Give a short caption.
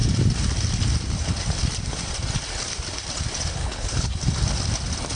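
Wind rumbling and buffeting on the microphone, unsteady and loudest low down, over a steady hiss of skis gliding on snow.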